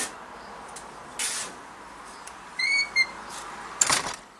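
A hand saw rasping through timber in a few strokes, then a short high squeaking whistle about three seconds in and a single harsher rasp about a second later.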